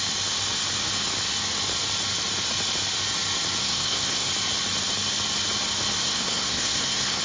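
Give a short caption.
Power saw ripping a board lengthwise into feather-edge boards: a steady, loud, high-pitched hiss of the blade cutting through the wood.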